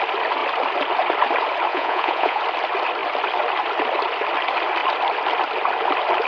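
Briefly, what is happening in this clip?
Small stream flowing and splashing steadily over a low cascade.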